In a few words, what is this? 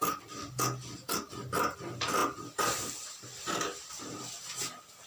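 chalk on fabric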